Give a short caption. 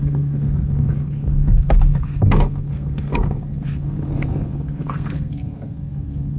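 Steady low hum of the bass boat's motor, broken by two bursts of splashing and a few sharp knocks as a hooked smallmouth bass is fought to the boat.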